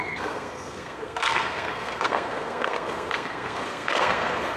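Ice hockey play: a brief high tone at the very start, then four sharp cracks and knocks of sticks, puck and boards about a second apart, echoing in the rink.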